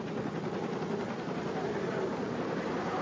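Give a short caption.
Helicopter flying away in the distance, a steady engine-and-rotor noise.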